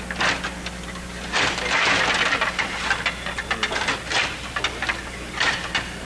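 Stiga table hockey game in play: irregular plastic clicks and clacks of the control rods being pushed, pulled and spun and the players striking the puck, with denser clatter about two seconds in and again near the end.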